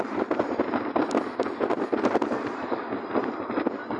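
Irregular crackling rush of wind and road noise buffeting a phone microphone from a moving car's open window, easing slightly near the end.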